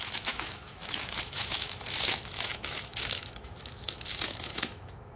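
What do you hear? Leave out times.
Crinkling of shiny plastic foil wrapper bags from a toy doll's blind-bag packaging, handled and pulled apart by hand, with short pauses.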